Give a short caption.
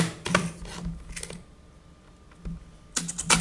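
Cordless drill driving drywall screws through quarter-inch masonite into the stage sub-floor.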